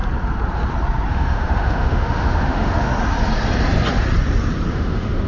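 A car driving past on the road close by, its tyre and engine noise swelling about four seconds in over a steady low rumble.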